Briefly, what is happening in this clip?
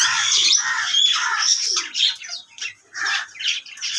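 Alexandrine parakeets calling nonstop: a dense run of short, rapid squawks and chirps with hardly a pause.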